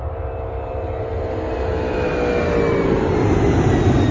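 Jet aircraft passing by: the engine roar builds steadily, and whining tones in it slide down in pitch as it comes closer.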